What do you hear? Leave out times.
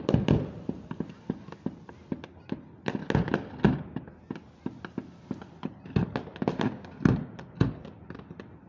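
Aerial fireworks bursting.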